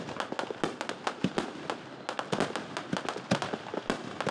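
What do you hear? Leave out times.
Fireworks display: a rapid, dense barrage of bangs and crackling.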